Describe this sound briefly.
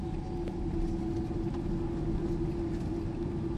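Steady cabin noise inside a Boeing 747-400 taxiing after landing: the jet engines running at idle under a steady hum.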